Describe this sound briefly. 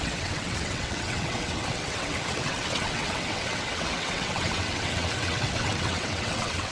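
Water pouring from a plastic inlet pipe into a concrete fish pond: a steady, unbroken splashing rush.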